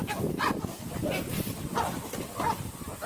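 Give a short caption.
Chimpanzees calling in a group.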